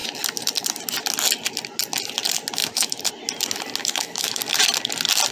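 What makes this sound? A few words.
foil wrapper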